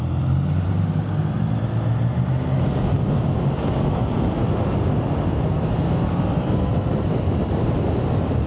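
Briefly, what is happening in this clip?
Motorcycle engine pulling under acceleration.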